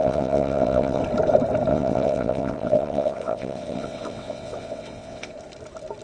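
Underwater scuba sound: a diver's exhaled regulator bubbles gurgling, muffled through the camera housing, fading over the last few seconds, with scattered faint clicks.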